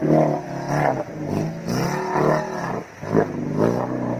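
Off-road 4x4's engine revving up and down under load as it churns through a deep, muddy river crossing.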